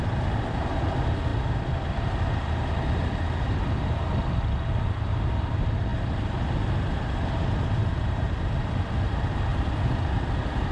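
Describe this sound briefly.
A Honda 400X's parallel-twin engine running steadily while riding, under a constant rush of wind and road noise.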